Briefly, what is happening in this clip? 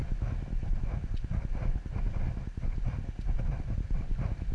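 Footsteps of a person walking on a dirt path in a steady rhythm, over a low, fluctuating rumble on the body-worn camera's microphone.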